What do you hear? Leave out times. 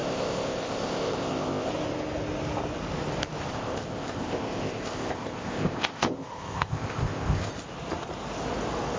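A car engine idling steadily, with a few sharp clicks and some light metallic jingling.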